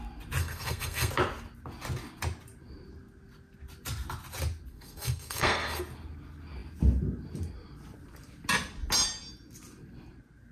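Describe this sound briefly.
Knife cutting bell peppers on a cutting board: irregular knocks and scrapes of the blade on the board.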